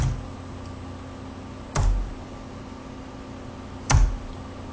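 Three single keystrokes on a computer keyboard, about two seconds apart, each a sharp click with a dull knock. A faint steady hum lies under them.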